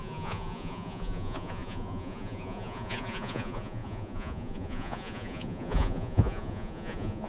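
Water and boat sounds with scattered clicks while a hooked largemouth bass is fought to a bass boat and swung aboard: a short splashy hiss about two and a half seconds in and a couple of low knocks about five and a half seconds in.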